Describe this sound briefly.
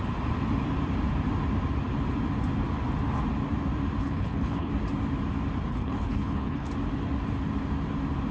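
Cabin running noise of a JR East E5 series Shinkansen (Mitsubishi IGBT traction equipment) travelling at speed: a steady low rumble of wheels and rushing air, with steady humming tones.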